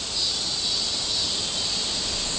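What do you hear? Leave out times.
Forest insects chirring in a steady high-pitched chorus.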